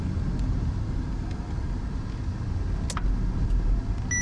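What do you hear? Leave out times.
Car driving, heard from inside the cabin: a steady low rumble of road and engine noise, with a few sharp clicks and rattles over bumps.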